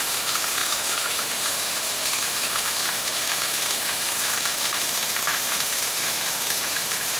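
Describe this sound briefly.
Heavy rain falling steadily on leaves and ground, a dense, even hiss of drops that neither swells nor fades, with no thunder.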